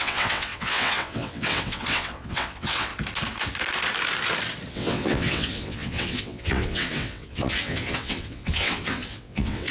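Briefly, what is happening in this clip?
Thick clear plastic cover film on a diamond painting canvas crinkling and crackling as it is handled and smoothed flat by hand, a run of irregular sharp crackles.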